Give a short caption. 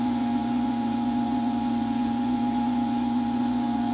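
Steady mechanical hum of room equipment, low and even with a few higher steady tones.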